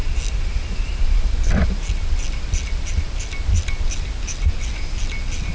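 Ratchet tool clicking in a steady run of short metallic ticks, about three a second, as bolts are undone on a cast-iron tractor front-axle part held in a vise. One louder metal knock comes about two seconds in.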